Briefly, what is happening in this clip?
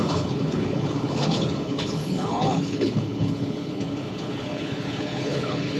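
Siemens/Matra VAL 208 rubber-tyred metro braking into a station.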